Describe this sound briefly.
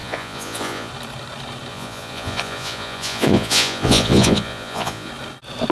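Handling noise at a workbench: scattered small clicks and knocks.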